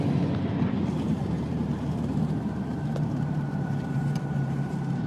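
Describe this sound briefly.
Single-engine light propeller aircraft's engine and propeller running steadily, heard from inside the cockpit as the plane rolls along a grass airstrip.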